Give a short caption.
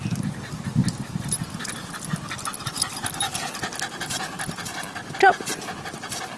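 A Border Terrier panting faintly during play.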